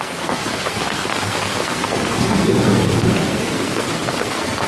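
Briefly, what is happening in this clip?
Steady rain falling.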